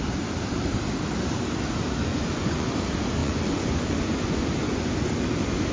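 Water rushing steadily over a low river weir and churning past the rocks below it.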